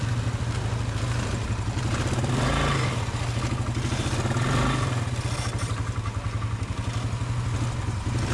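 Quad bike engine running at low speed from the rider's seat, a fast even putter that swells a little with the throttle a few times.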